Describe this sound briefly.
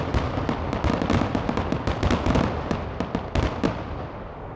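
Aerial fireworks display.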